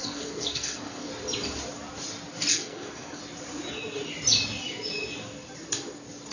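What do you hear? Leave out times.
Small birds chirping in short, high calls.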